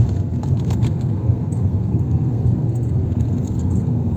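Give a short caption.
Car driving, heard from inside the cabin: a steady low engine and road noise, with frequent small rattles and clicks throughout.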